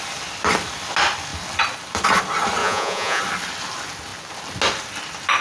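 A spatula scraping and knocking against a frying pan as a thick masala is stirred, with a faint sizzle of frying underneath. There are a handful of separate scrapes, about a second apart early on, and a sharper one near the end.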